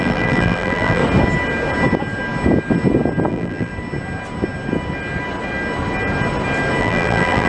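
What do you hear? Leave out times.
Heavy rubber-tyred gantry machinery running: a steady mechanical rumble with several thin, steady high whine tones held over it.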